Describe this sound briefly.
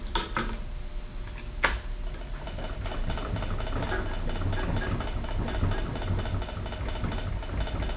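Irregular small metal clicks and ticks as locking pliers work a tight-fitting AR-15 gas tube alignment tool back and forth to wiggle it free.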